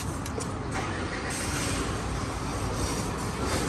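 A vehicle engine running steadily, a low even rumble, with a few light clicks in the first second.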